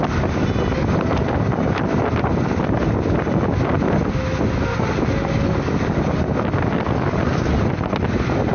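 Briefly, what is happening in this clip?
Steady wind noise buffeting the microphone over the running noise of a moving vehicle.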